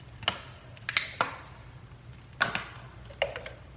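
A few scattered light clicks and taps, about five over four seconds, from plastic water bottles being handled and drunk from.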